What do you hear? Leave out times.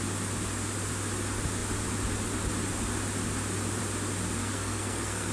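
Batter fritters deep-frying in hot oil in a steel kadai: a steady sizzle with a few faint ticks from the spoon against the pan. A constant low hum runs underneath.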